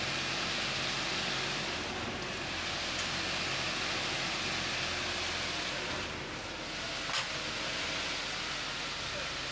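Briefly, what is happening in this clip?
Concrete pump running with a steady low drone while wet concrete is pumped through the delivery hose and raked out over the reinforcing mesh, with a few sharp clicks of tools.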